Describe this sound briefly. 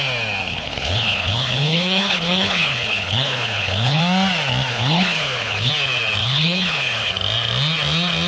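Two-stroke chainsaw revved in quick, repeated throttle blips, its pitch rising and falling over and over.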